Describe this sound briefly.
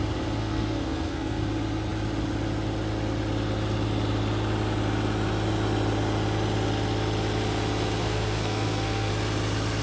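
Takeuchi TB216 mini excavator's diesel engine idling steadily.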